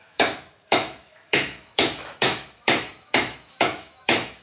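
A hammer striking over and over at an even pace, about two blows a second, each ringing briefly.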